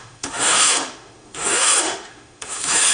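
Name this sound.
file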